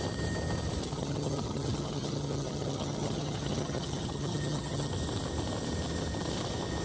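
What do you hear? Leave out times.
Helicopter in flight heard from inside its cabin: the rotor and engine make a steady, loud drone with a thin high whine over it.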